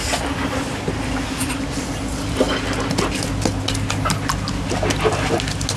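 Coarse salt sprinkled over a whole raw chicken, then hands rubbing and patting the salt into the wet skin: a faint patter at first, then irregular soft slaps and clicks. A steady low hum runs underneath.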